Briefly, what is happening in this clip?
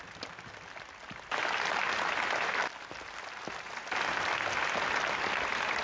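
Theatre audience applauding.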